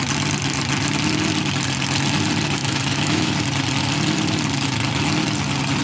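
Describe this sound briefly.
A drag car's engine running at steady high revs on its run.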